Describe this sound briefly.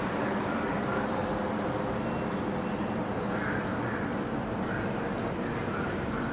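Boeing 787-9's jet engines heard from the ground as a steady, distant roar.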